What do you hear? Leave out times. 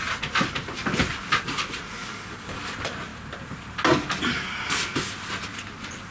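Irregular knocks, clicks and rustling of bags and clothes being handled while packing up in a small boat cabin.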